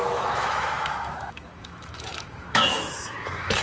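A car passing on the road, then a BMX bike striking a metal flat rail and landing: two sharp knocks about a second apart near the end.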